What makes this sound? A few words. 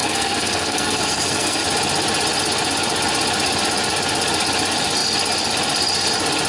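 lathe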